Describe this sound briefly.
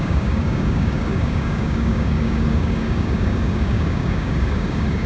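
Cockpit noise of an Airbus A321neo taxiing on the ground: a steady low rumble from the running engines, with a faint steady whine above it.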